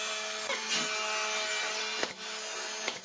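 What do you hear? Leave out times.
Pneumatic brad nailer firing a series of sharp clacks as wood strips are nailed to a table frame's rails, mixed with knocks of the strips being handled.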